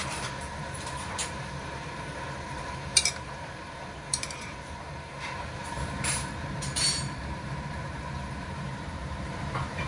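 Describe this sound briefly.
Metal chopsticks clicking and scraping against a cooking pot as instant ramen noodles are stirred and lifted in the broth.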